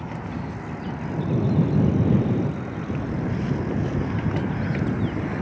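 Wind buffeting the microphone of a camera carried on a moving bicycle: a loud low rumble that swells about two seconds in and drops away suddenly near the end.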